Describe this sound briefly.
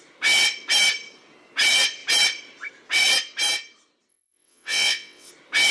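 Male common pheasant calling: two bouts of short, harsh calls in quick succession, seven or eight calls each.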